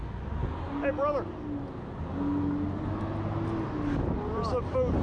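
Traffic on a busy multi-lane road: a steady low rumble of cars passing, with one long, even engine hum through the middle. Voices break in briefly about a second in and again near the end.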